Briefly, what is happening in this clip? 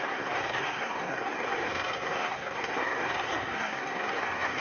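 Small stationary engine running steadily, driving a 200 kg paddle-type feed mixer through a gearbox while the paddles churn about 160 kg of feed in a strength test under load.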